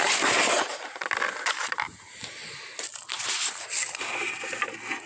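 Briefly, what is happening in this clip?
A pellet-shot cardboard target being handled.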